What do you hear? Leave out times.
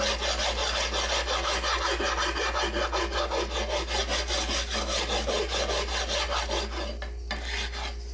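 Hand rasp filing down a new wooden axe handle to thin it: continuous rapid scraping strokes.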